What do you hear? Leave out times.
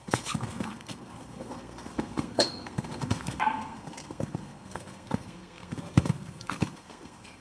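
Hoofbeats of a loose horse cantering and bucking on an arena's sand footing: irregular thuds of hooves striking the ground.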